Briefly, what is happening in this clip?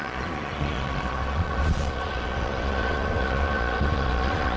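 Freightliner Class 66 diesel locomotive's two-stroke EMD engine working as it approaches and passes, hauling a train of hopper wagons, with a steady high whine that drops in pitch as it goes by. The hopper wagons follow, rumbling and clattering over the rails.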